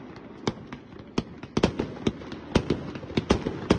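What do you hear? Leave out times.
Happy Family Pro Line 1.4G compound fireworks cake (180 shots over four chained cakes) firing a rapid barrage of shots, a dense string of sharp cracks and bangs.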